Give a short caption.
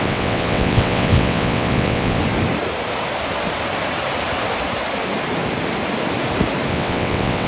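Waves breaking and washing on a lake beach, a continuous rushing surf, with wind buffeting the microphone in gusts that come and go.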